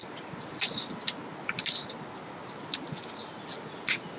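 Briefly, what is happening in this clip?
Masking tape being pulled off its roll and wound around a paper flower's stem: a run of short, dry crackles and clicks.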